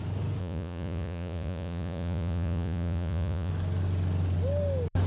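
Engine of an open-bed cargo vehicle running steadily with a low drone, heard from riders sitting in its wooden cargo box. The sound cuts out for an instant about four and a half seconds in.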